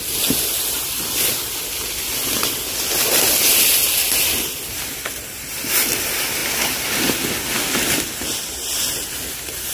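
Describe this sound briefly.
Dry rice plants rustling and crackling as stalks and leaves are handled, in irregular bursts.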